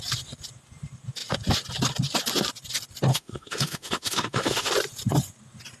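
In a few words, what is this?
plastic bag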